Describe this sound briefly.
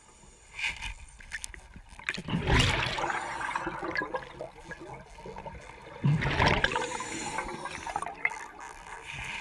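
A diver breathing through a regulator underwater.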